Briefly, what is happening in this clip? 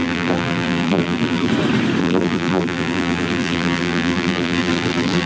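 Fire truck engine running steadily.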